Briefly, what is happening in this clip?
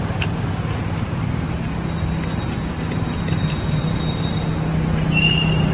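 Steady high-pitched drone of forest insects, two held tones over a low rumble.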